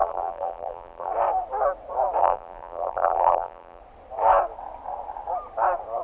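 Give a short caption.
A roosting flock of barnacle geese calling: a dense chorus of many short, overlapping calls that thins to more separate calls.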